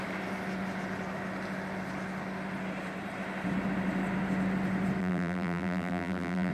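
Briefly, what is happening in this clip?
Engine of a Wise boat travel lift running steadily as it drives along carrying a boat in its slings.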